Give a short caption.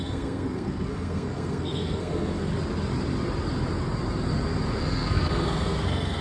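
Chakuli (rice-batter crepes) sizzling on a large hot griddle: a steady hiss over a steady low rumble.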